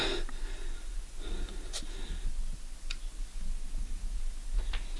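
A couple of breaths and about three small, sharp clicks from a handheld EMF meter being handled, over a steady low hum.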